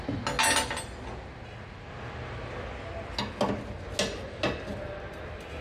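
Sharp metallic clicks and knocks from a car's rear suspension being worked by hand from underneath while checking for a noise: a quick cluster in the first second, then four more around four seconds in.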